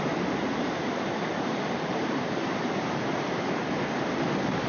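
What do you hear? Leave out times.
Floodwater of the swollen Big Thompson River rushing, loud and steady.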